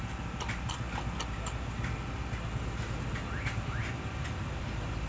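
Steady low engine rumble, like a vehicle idling, with a few short clicks over it.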